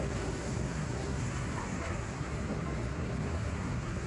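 Steady rushing of a waterfall and the churning river below it, with wind buffeting the microphone.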